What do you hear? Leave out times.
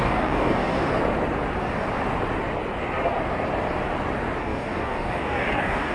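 Steady rushing noise of a moving bicycle ride: wind over the microphone with rolling road noise.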